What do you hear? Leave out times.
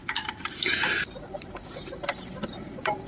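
Irregular sharp metallic clicks and taps as hands handle parts at the rear of a mountain bike.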